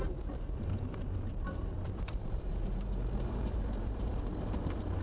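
Steady low rumble of a car driving on a wet road, heard from inside the cabin: engine and tyre noise, with a few faint scattered clicks.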